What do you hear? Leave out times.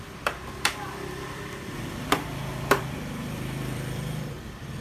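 Sharp clicks and knocks from hands handling the flat-panel TV's plastic and metal frame.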